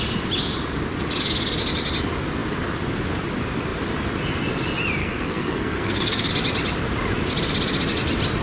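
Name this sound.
songbird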